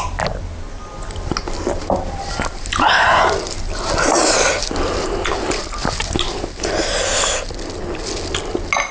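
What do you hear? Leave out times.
Close-miked eating sounds: chewing and smacking of rice and cooked greens eaten with the fingers, with many small clicks and occasional crunches, and fingers squelching through rice in a steel plate.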